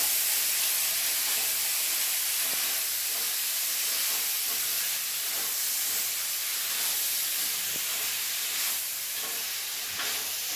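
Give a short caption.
Cauliflower and potato pieces frying in hot oil in a brass kadai.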